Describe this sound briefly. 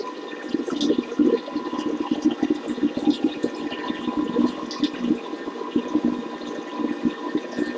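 Thermomix blending thick, fridge-cold cream cheese and eggs at speed 5: a steady churning whir of the blade through the dense mixture.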